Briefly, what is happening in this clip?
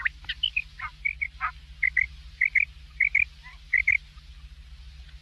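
Quail calling.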